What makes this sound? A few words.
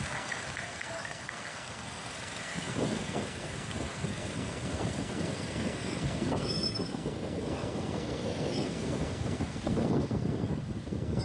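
crowd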